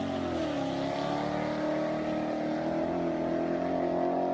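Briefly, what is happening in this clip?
Ford Mustang GT V8 with a six-speed manual and Jeep Grand Cherokee SRT V8 revving repeatedly at a standing start.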